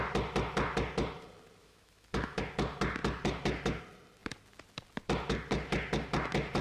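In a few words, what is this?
door knock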